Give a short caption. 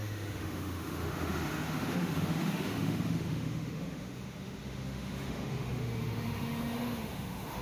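Heavy Mercedes-Benz lorry's diesel engine running as it drives through deep floodwater, its engine note rising and falling, over a steady wash of noise.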